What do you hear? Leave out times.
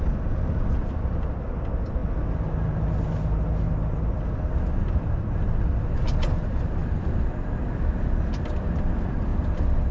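Volvo FH truck heard from inside the cab while cruising at steady speed: a constant low engine drone mixed with tyre and road noise, with a few faint clicks here and there.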